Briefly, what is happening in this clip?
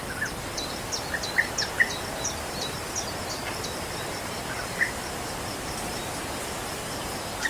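Steady high-pitched insect trill with a fine even pulse.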